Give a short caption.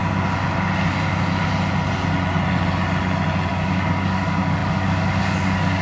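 Heavy diesel construction machinery engine running steadily.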